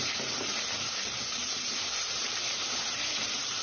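Thick onion-tomato masala paste frying in oil in a black wok (kadai), sizzling steadily, with a flat spatula stirring through it in the first second. The masala is fully fried after about ten minutes, oil separating at its edges.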